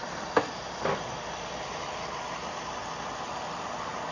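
Electric mixer running steadily, whipping heavy cream, with a couple of light knocks in the first second or so.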